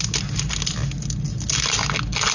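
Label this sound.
card pack wrapper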